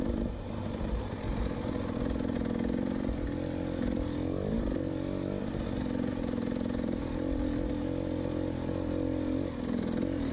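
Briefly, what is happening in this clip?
KTM 300 two-stroke dirt bike engine running under way, its revs rising and falling again and again as the throttle is worked.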